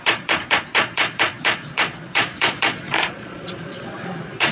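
Hand hammer striking a small piece of galvanized sheet metal on a concrete floor, flattening it into a shim for a loose brake-drum bearing seat. The blows are quick, light and metallic, about four a second, then stop for over a second, and two more strikes come near the end.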